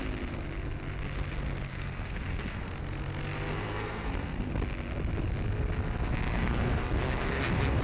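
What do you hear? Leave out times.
Ducati 848 L-twin engine at full race pace.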